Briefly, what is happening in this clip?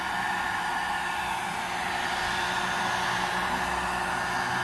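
Electric heat gun running steadily, its fan giving an even rush of air with a faint steady whine, as it heats the edge of a car side-mirror lens to loosen it for removal.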